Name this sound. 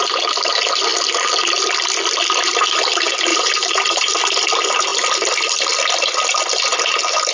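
running water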